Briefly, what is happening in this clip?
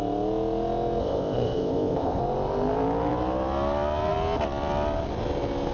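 2023 Yamaha R1's crossplane inline-four, running a tune and a Sprint air filter, under way on the road.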